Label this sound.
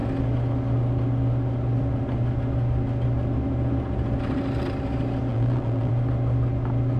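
drill press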